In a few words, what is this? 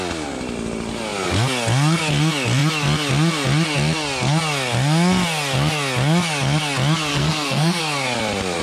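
chainsaw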